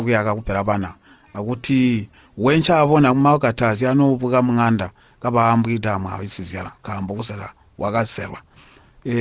Chief Siansali's Court, Binga, Zimbabwe - Sir, please tell me about BaTonga customs...
Regina Munkuli interviews Mr. Mwinde, Historian at Chief Siansali’s Court, about the traditional tribal identification which was customary among Batonga women, namely the removal of the front six teeth. Regina then asks about the traditional marriage among the Batonga and Samuel Mwinde describes in detail how, and through whom a marriage was arranged between two families. The interview also briefly touches upon the performance of Ngoma Buntibe; Mr Mwinde explains that traditionally, it is played to honour a married man who has passed on, mainly, for a chief or headman. Traditionally, it is only performed in the context of a funeral.